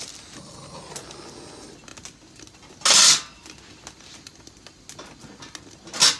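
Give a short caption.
Metal clanks and knocks from handmade steel wood-burning camp stoves being handled as their doors and lids are opened and shut and wood is fed in.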